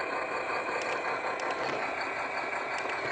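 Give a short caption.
Simulated truck engine sound from the RC model truck's sound module, played through its small speaker as the truck drives.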